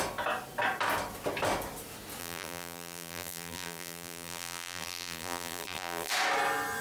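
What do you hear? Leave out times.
Sheet-metal clanks and clicks from a two-burner camp stove being opened: the latch, lid and fold-out side wind panels knock as they are moved into place.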